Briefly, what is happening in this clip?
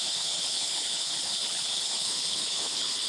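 Steady high-pitched buzz of a cicada chorus, unbroken and loud.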